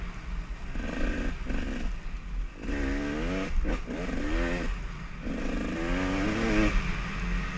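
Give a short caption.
Dirt bike engine running hard on a trail ride, its pitch rising and falling over and over as the throttle is opened and closed.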